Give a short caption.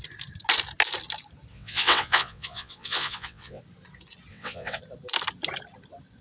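Small spiral snail shells clicking and clattering against each other and the rock as they are picked by hand and dropped into a bucket of shells. The sharp clicks come irregularly, a few at a time.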